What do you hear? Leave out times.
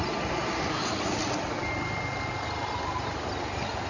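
Riding a scooter along a city street: steady engine, road and traffic noise.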